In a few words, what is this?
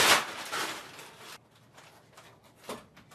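plastic sheet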